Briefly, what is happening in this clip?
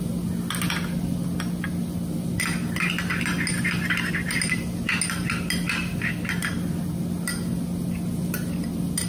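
Metal wire whisk clinking and scraping against glass bowls as tamarind paste and yogurt are stirred and scraped out of a small glass bowl into a bowl of whisked yogurt.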